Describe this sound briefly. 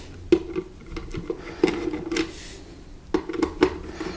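A screwdriver loosening the captive screws in the bottom plate of an Intel NUC mini PC: several short spells of scraping turns, with small clicks between them.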